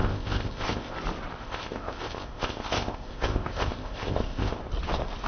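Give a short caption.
Footsteps crunching through dry leaves and brush.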